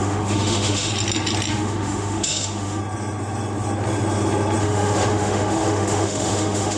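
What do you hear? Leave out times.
Electric meat grinder running steadily over a constant low motor hum, its auger crushing hard sugar-coated candies with a continuous crunching, rasping rattle.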